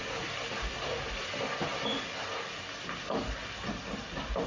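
Chopped onions and garlic sizzling as they fry in oil in a pot, stirred with a wooden spoon that scrapes and knocks against the pan a few times.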